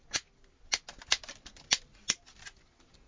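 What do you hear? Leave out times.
African land snail shells clicking and knocking against one another and the plastic tub as a gloved hand sorts through them: about a dozen sharp, irregular clicks.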